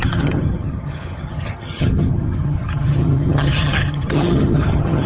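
Stunt scooter rolling on skate park ramps: a sudden loud rumble of the wheels starts about one and a half seconds in as it drops in. A few sharp clacks come from the deck and wheels hitting the ramp.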